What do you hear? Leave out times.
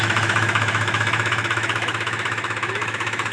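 New Holland 4710 tractor's three-cylinder diesel engine running steadily.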